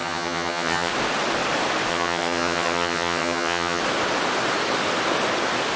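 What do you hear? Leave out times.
Mountain stream rushing over rocks.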